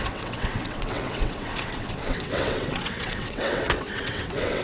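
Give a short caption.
Road bike tyres rolling over loose gravel, a steady crackling crunch with many small clicks, under low wind rumble on the microphone.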